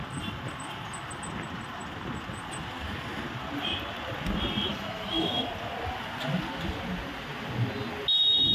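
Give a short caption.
Steady road-traffic noise with vehicle horns honking now and then: a few faint toots.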